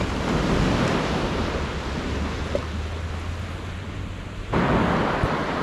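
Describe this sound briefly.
Small waves breaking and washing up a sandy beach, a steady rush of surf with some wind on the microphone.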